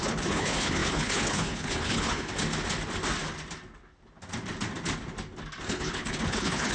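Tall metal accordion hurricane shutter panels rattling and scraping along their track as they are folded back. This comes in two long runs with a short break about four seconds in.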